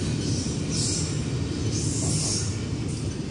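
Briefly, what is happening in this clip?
Norfolk Southern intermodal freight train's double-stack well cars rolling past close by: a steady, loud rumble of steel wheels on rail.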